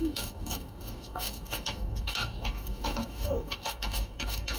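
A small brush scrubbing the grimy carburetor and fuel tank of a lawnmower engine: irregular light clicks and scrapes, with one sharper click about two and a half seconds in.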